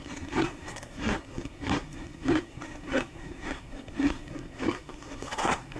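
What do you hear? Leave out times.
Close-miked biting and chewing of a lump of fluffy white ice.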